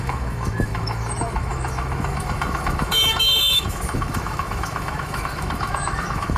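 Diesel engine of heavy earthmoving equipment running steadily, with a brief shrill horn-like tone a little past two and a half seconds in.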